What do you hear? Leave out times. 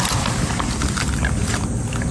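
Stray cats chewing dry kibble from bowls on the ground, with small birds chirping repeatedly.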